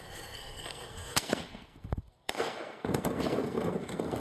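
A lit ground firework fizzing, then going off with a sharp crack about one and a half seconds in, followed by a few thumps and a second crack. From about three seconds in, a steady low rumble as a plastic wheeled trash can is rolled over pavement.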